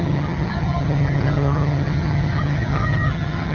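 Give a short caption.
Wind rumbling on a microphone mounted on a Slingshot reverse-bungee ride capsule as it swings.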